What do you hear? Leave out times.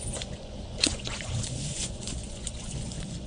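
Creek water sloshing and trickling as a beaver dam is worked, broken by about five sharp cracks or knocks.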